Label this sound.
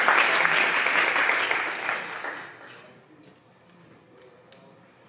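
crowd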